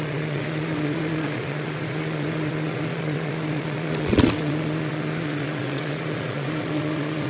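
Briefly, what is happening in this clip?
Steady low electrical hum, like a running appliance or mains hum.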